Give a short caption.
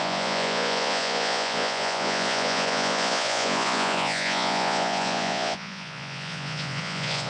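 Rally cars passing one after another at full attack. Their engines rev hard, with the revs climbing and dropping several times through gear changes and lifts.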